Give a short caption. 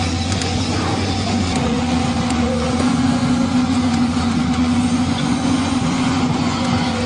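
Remote-control toy excavator working its boom and bucket.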